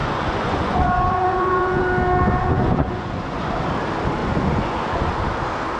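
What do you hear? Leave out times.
Passenger train running on the rails, a steady rumble and rush of wheels and air heard from an open carriage door.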